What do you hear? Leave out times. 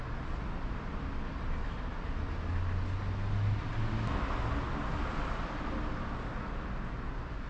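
Road traffic.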